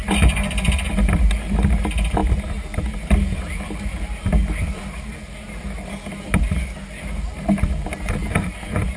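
Low, fluctuating rumble of wind on the microphone and river chop washing against the hull of a moored floating clubhouse, with a few sharp knocks, the clearest about three and six seconds in.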